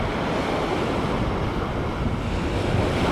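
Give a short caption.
High wind buffeting the microphone over surf washing onto the beach: a steady rushing noise with no engine or propeller tone in it.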